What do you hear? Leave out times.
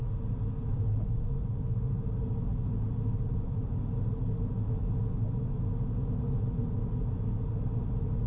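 Car driving at a steady pace: continuous low road and engine rumble with a steady hum above it, no change in speed.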